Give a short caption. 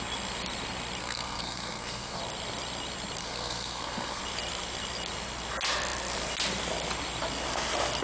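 A steady low room hum.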